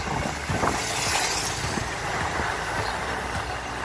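Steady noise of a moving vehicle with wind on the microphone, heavy in the low end, with a brief hiss about a second in.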